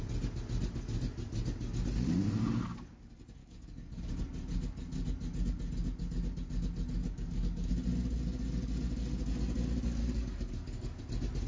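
Loud cammed 454 big-block Chevy V8 in a 1972 Chevy C10 running with a deep rumble. It revs up once about two seconds in, the sound dips briefly just after, and then it settles back to a steady run.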